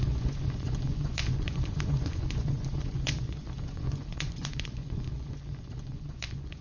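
Wood fire crackling in a fireplace: scattered sharp pops and snaps over a low rumble, the whole growing gradually quieter.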